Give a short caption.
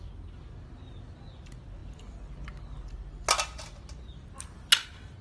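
Sharp clacks from handling at the food.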